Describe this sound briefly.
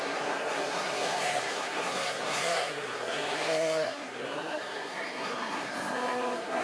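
Several 1:5 scale RC racing cars with small two-stroke petrol engines, revving as they run around the track. Their overlapping engine notes rise and fall in pitch.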